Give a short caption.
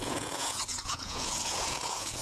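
Thick freezer frost being scraped out by hand and bitten, a dense, loud run of crisp crunching and scraping.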